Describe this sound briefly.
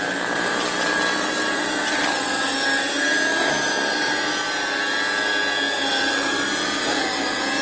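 Electric-powered radio-controlled scale model of a Piasecki H-21 tandem-rotor helicopter in flight: a steady high motor whine over the rotor noise, with other tones rising and falling as it manoeuvres.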